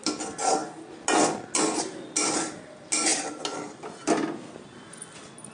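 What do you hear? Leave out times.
Metal spoon scraping a stainless steel plate as it stirs and spreads roasted vermicelli.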